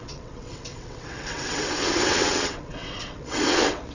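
A person breathing out audibly close to the microphone: a long soft exhale about one and a half seconds in and a shorter one near the end.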